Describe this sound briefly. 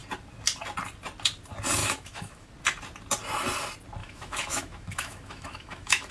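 Close-miked eating sounds of a person chewing soft, fatty red-braised pork belly: many wet mouth clicks and lip smacks, with a few louder, longer wet bursts.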